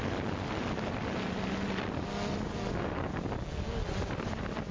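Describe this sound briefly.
Quadcopter drone's motors and propellers whirring steadily with wind on the microphone.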